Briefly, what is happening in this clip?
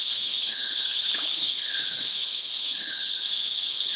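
Steady high-pitched insect chorus.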